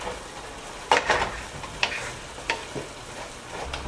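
Chopped onions sizzling in butter in a nonstick frying pan, turning translucent, with a steady hiss. A wooden spoon stirs and knocks against the pan about six times, the loudest knock about a second in.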